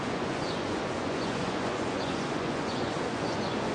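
Steady rush of a fast-flowing river torrent, an even loud hiss of water with no let-up, with faint short high chirps recurring about once a second.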